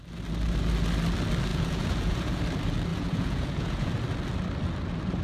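Car driving on a rain-soaked road, heard from inside the cabin: a steady low engine and tyre hum under a hiss of rain and wet-road spray. It fades in just after the start.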